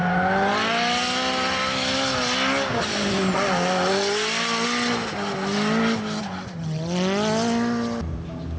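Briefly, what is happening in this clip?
Nissan S13 drift cars sliding sideways, their engines revving up and down hard with the driver's throttle over the hiss and squeal of spinning tyres.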